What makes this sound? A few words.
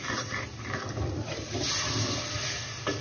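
frying food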